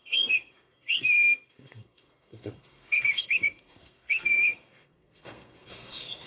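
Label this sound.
lovebird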